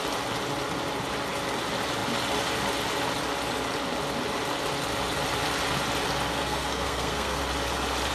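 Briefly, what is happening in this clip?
Stir-fried vegetables and pork simmering in a pot: a steady sizzling hiss.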